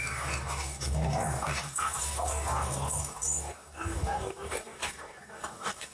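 Several dogs wrestling in play over a stick, with a few high gliding whines and yips among them.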